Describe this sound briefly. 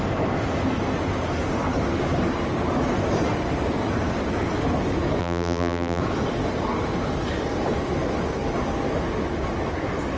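A train running along the track through the station: a steady loud rumble of wheels on rails.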